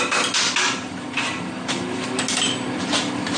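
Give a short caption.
Manual ratcheting tube bender bending a 1¾-inch tube.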